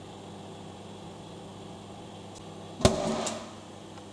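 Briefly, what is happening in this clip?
Microwave oven running with a steady hum.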